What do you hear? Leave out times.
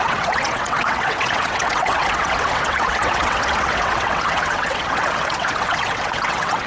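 Shallow river water flowing steadily.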